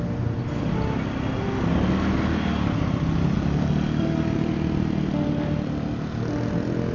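Street traffic noise with a motor scooter's small engine running close alongside.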